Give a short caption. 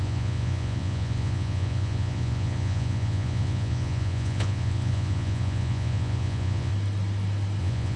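Steady low mechanical hum, with a few faint clicks of a metal ladle against the cooking pot.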